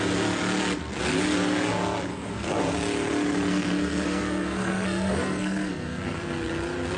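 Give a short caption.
Monster truck engines running and revving, the pitch climbing and dropping back several times.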